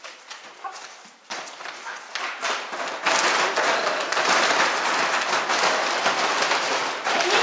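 Plastic sheeting crinkling and crackling under a dog's paws as it walks over it: scattered crackles at first, then loud, continuous crinkling from about two and a half seconds in until near the end.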